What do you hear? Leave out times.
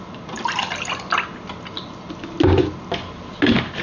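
Juice pouring from a plastic bottle into a glass mug, with clicks and sharp knocks as the bottle is handled and set down on a table.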